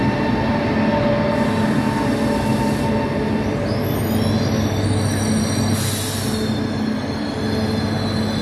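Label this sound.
train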